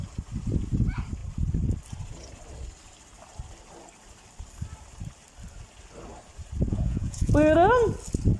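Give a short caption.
Wind gusting on the microphone in repeated low rumbles, over a faint trickle of irrigation water running along a dug earth channel.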